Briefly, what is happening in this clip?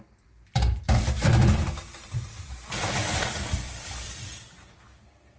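Boiled split dhal and its cooking water poured from a steel pot through a wire-mesh strainer into a stainless steel bowl at a steel sink.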